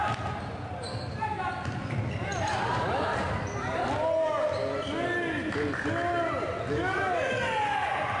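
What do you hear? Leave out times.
Basketball game on a hardwood gym floor: a ball bouncing and many short sneaker squeaks as players cut and stop.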